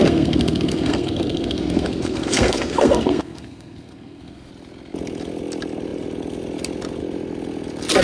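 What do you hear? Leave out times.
Chainsaw running at full throttle through a log, held at a steady high pitch.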